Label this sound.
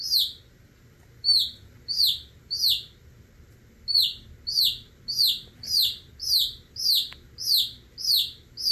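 chick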